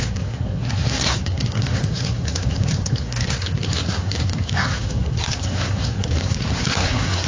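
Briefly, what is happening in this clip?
Yu-Gi-Oh trading cards and a foil booster-pack wrapper being handled, in scattered soft crinkles and rustles, over a low steady hum.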